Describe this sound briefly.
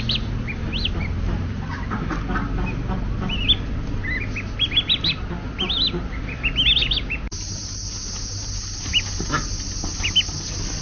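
Ducklings peeping in short, rising chirps, on and off.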